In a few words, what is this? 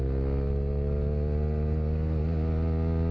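motorcycle exhaust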